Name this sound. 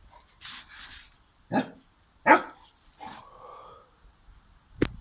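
dog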